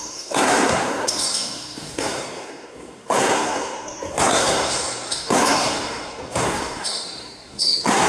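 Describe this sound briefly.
Badminton rally.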